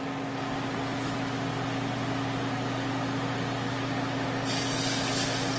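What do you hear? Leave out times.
Whole tilapia frying in a skillet of hot oil.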